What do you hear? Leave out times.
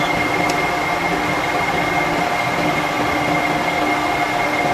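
Metal lathe: a quieter steady hum.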